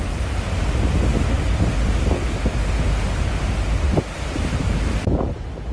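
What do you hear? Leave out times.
Strong wind buffeting the microphone over the rush of sea water alongside a moving ferry. The mix changes abruptly a few times, as between shots.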